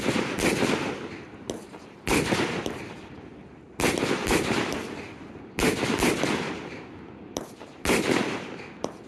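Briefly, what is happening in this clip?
Thunder King 100-shot firework cake firing.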